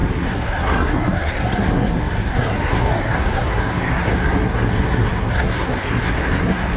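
Loud, steady wind rushing over the microphone of a camera riding on a racing bicycle at speed.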